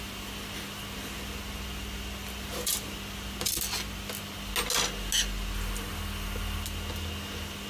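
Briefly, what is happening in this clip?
Small, sparse clicks and taps of a precision screwdriver and the plastic housing of a Samsung 3510 phone being handled while its screws are tightened.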